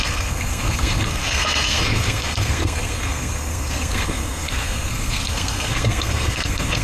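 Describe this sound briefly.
Shallow sea water sloshing and lapping around a wading angler under a steady low rumble, with many scattered light clicks and ticks as a spinning reel is cranked against a hooked fish.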